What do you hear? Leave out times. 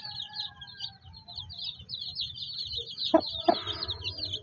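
Newly hatched native chicks peeping nonstop in a dense chorus of high chirps, with the broody hen's short low clucks scattered among them.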